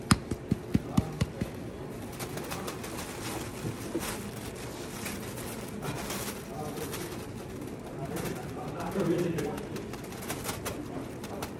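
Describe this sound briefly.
Thin plastic grocery bag crinkling and rustling as hands rummage inside it.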